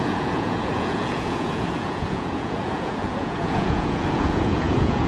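Steady rush of wind on the microphone mixed with the wash of surf breaking over rocks below.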